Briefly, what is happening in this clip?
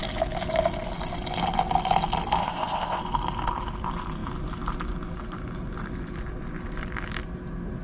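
Hot water poured from a camp stove pot into a stainless insulated French press mug of coffee grounds, the pitch of the pour rising steadily as the mug fills.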